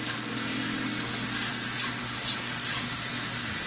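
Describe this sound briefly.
Fried rice sizzling in a large aluminium wok as a long metal spatula scrapes and turns it several times, over a steady rushing noise.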